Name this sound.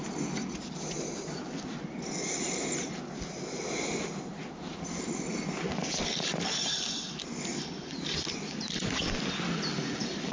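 fishing reel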